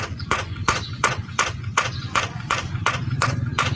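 Claw hammer driving a nail into the concrete wall top: a steady run of about a dozen sharp metallic blows, roughly three a second, each with a short ring.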